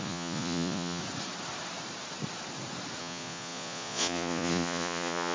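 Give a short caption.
Heavy rain pouring in a thunderstorm, a steady hiss.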